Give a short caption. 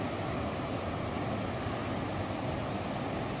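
Steady rushing of a shallow river flowing over rocks, an even unbroken wash of water noise.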